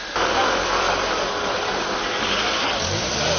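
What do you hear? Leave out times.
Street traffic.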